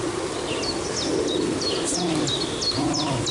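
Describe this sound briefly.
Birds calling: low wavering cooing calls.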